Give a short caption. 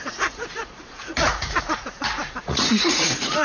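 A plastic laundry basket knocking and clattering on a hard floor as it is tipped and tumbles with a cat inside.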